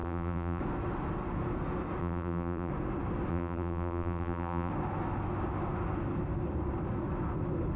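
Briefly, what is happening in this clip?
Steady road noise inside a car cruising on a highway: tyre and engine rumble.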